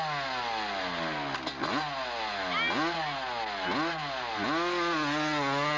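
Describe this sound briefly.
Kawasaki KX two-stroke dirt bike revving in quick repeated throttle blips, the pitch jumping up and falling back again and again.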